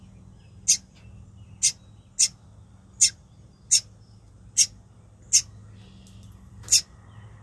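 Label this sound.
bird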